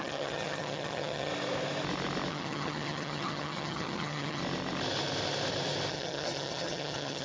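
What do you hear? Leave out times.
Hand blender's electric motor driving a chopper attachment, a steady whirring as the blade grinds flour, sugar, almond powder and butter into crumbs.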